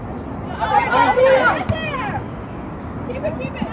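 Several voices shouting at once at a soccer game, starting about a second in and lasting about a second and a half, with fainter calls near the end.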